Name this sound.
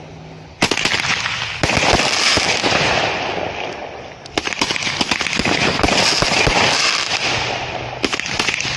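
Roman candle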